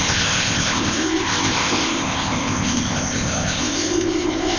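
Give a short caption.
Steady whir of a small electric appliance motor with rushing air, holding an even level throughout, with faint wavering tones underneath.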